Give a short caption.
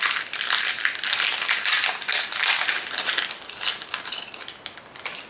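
Small plastic packaging bag crinkling as hands unwrap and crumple it to free a metal clasp.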